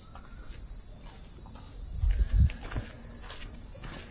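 Steady, high-pitched chorus of insects in the forest, with faint scattered clicks and a brief low rumble a little past two seconds in.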